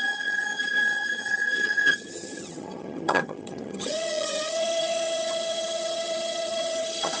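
A power tool runs with a steady high whine and cuts off about two seconds in. A couple of clicks follow, then a random orbital sander spins up about four seconds in and runs steadily on the plywood hull.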